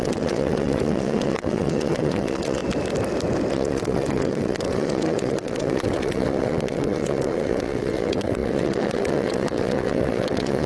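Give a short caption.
A 2007 Triumph Sprint ST 1050 motorcycle being ridden steadily, its three-cylinder engine humming low under a heavy, steady rush of wind over the microphone.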